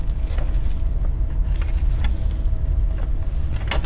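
Clear plastic air baffle of a Supermicro CSE-836 server chassis being set down over the CPUs and memory, with a few light plastic taps and one sharp click near the end as it is pressed into place. A steady low hum runs underneath.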